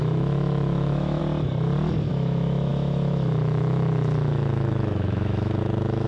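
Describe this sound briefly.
Yamaha YZF-R3 motorcycle's parallel-twin engine, heard from the rider's seat while riding.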